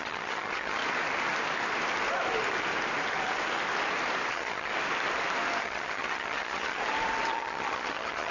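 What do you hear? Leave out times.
Audience applauding steadily after a concert, with a few voices calling out over the clapping, their pitch rising briefly a few times.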